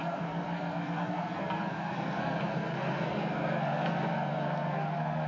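A steady low mechanical drone with a rushing wash of noise over it, the noise swelling slightly in the second half.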